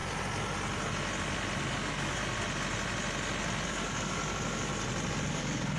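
Isuzu Panther engine idling steadily through its stock exhaust, heard near the tailpipe, before any aftermarket exhaust tip is fitted.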